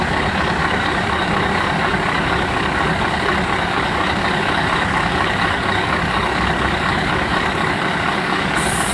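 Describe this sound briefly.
Scania tractor unit's diesel engine running steadily while the hydraulics lower the tipper trailer's body, with a couple of dull knocks as it comes down.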